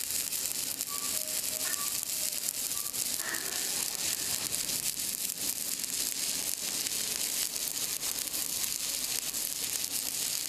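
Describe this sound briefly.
Stick-welding (shielded metal arc) electrode arc burning steadily on steel, a continuous crackling sizzle.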